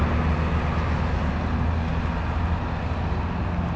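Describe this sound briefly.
Road traffic passing close by: car engines and tyre noise.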